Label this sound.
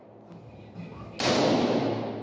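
rifle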